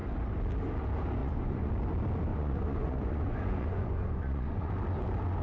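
Avro Vulcan bomber's four Rolls-Royce Olympus turbojets passing overhead in a display flypast: a loud, steady jet rumble, heaviest in the deep low end.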